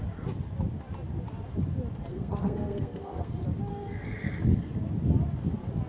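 Haflinger horse cantering on grass, its hooves making repeated low, muffled thuds, with voices in the background.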